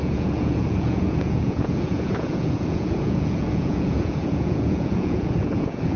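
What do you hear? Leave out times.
Gale-force wind buffeting the microphone on the deck of a cross-Channel ferry, a loud steady rush. Beneath it runs the low steady hum of the ship's diesel engines and the sea.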